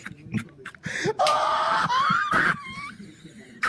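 A man laughing in short breathy bursts, with a longer wheezing laugh about one and a half seconds in.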